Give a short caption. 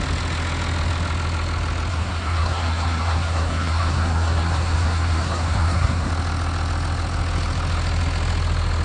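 John Deere 3650 tractor's six-cylinder diesel engine idling steadily.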